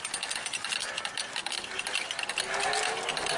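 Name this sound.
dog cart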